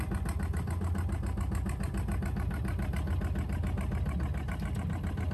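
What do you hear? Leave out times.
Kubota ZT 155 DI walking tractor's single-cylinder diesel engine running steadily while pulling a trailer along a dirt road, a rapid, even exhaust beat.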